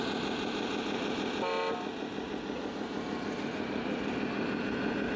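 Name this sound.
RC truck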